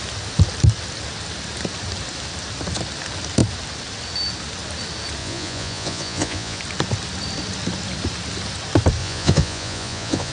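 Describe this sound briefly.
Steady rain falling, with large single drops landing close by at irregular moments, each a sharp tap above the even patter.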